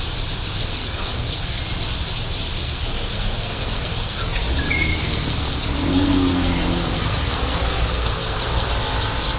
Longxing Rd., Zhongli Dist. - Birds and Cicada
Birds and Cicada sound, At the corner of the road, Traffic sound
Zhongli District, Taoyuan City, Taiwan, 10 July, 16:53